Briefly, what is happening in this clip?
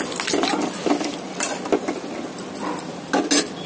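Perforated steel ladle stirring watery vegetable sambar in a stainless steel kadai: irregular sloshing and scraping of metal on the pan.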